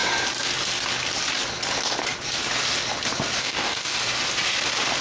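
Brown kraft-paper box liner rustling and crinkling as hands push it aside and reach into a cardboard produce box, with a few sharp crackles.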